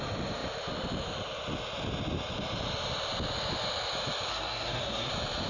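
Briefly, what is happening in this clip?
Steady FM static hiss from a handheld transceiver's speaker tuned to the SO-50 satellite downlink.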